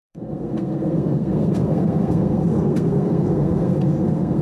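Airbus A320 jet engines running at taxi power, heard from inside the cabin: a steady low rumble with a few faint clicks. It cuts in from silence just after the start and swells over the first second.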